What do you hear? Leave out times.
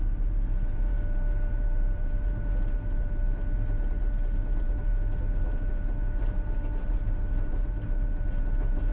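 Sany SY35U mini excavator's diesel engine running steadily under work, a low drone with a steady high whine over it.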